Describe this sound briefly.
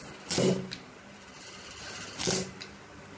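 Cleaver chopping through a carrot into a thick wooden chopping block.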